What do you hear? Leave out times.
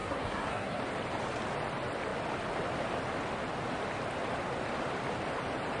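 A shallow river running over rocks and gravel: a steady, even rush of water.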